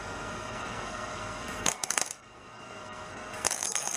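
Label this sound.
welder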